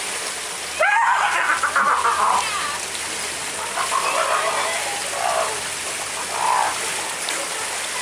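Pinnipeds splashing in a pool as they twist and dive, with the loudest burst of splashing about a second in and smaller splashes a few seconds later, over steady running water.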